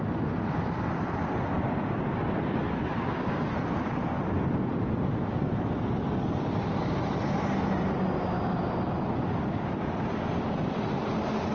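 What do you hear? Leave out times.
Boeing 737 jet engines running with a steady roar as the airliner rolls out on the runway just after touchdown.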